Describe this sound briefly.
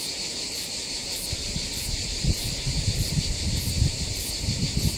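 Insects singing.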